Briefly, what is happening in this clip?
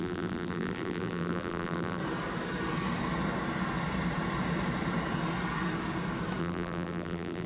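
Packaged gas heating unit running steadily on high-stage heat with its variable-speed indoor blower, giving a constant low mechanical hum.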